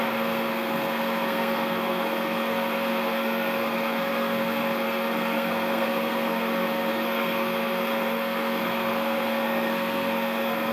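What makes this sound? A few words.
electrical hum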